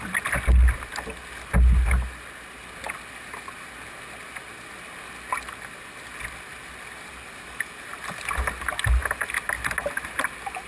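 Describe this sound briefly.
Whitewater rushing and splashing around a kayak's bow, picked up at water level.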